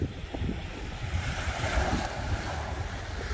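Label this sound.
sea waves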